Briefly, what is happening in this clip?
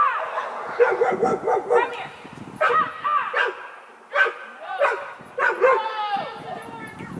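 Dogs barking and yelping in a rapid run of short, sharp barks during a tense standoff, as a pit bull charges at another dog and goes for his neck.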